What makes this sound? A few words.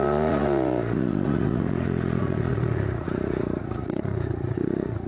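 motorcycle engine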